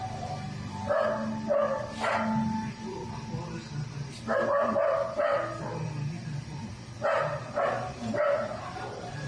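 A dog barking repeatedly, about ten short barks in three bunches, over a steady low hum.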